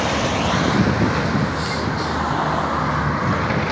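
Road traffic and heavy vehicle engines running at a roadworks, a steady rushing noise with a low engine hum.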